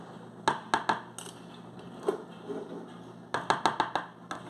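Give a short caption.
A spoon scraping and clinking against the inside of a glass jar as coarse salt is scooped out, in several short bursts.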